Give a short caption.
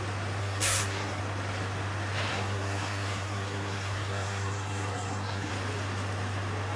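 Fire truck's engine running steadily: a low, even drone.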